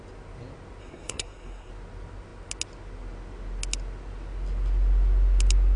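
Computer mouse clicks, each a quick pair of clicks, about six times, spread irregularly. A low rumble swells from about three and a half seconds in and is the loudest sound.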